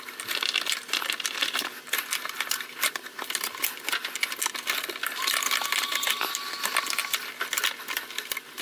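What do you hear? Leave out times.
Irregular crackling and small clicks as the wire harness of a new defrost thermistor is handled and routed along a fridge's aluminium evaporator coil, the wires rubbing and tapping against the coil.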